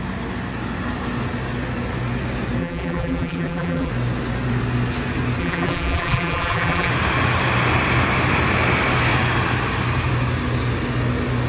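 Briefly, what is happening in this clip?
Probat Probatino coffee roaster's electric fan motor running: a steady hum under a rush of moving air.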